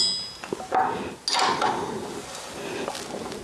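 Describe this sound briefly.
Metal clinks and knocks from a wrench turning the threaded puller of a steering-bearing race removal tool in a motocross frame's steering head, winding the race out.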